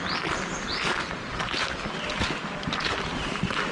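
Footsteps walking at a steady pace on a dirt path scattered with dry leaves, each step a short crunch, roughly two a second.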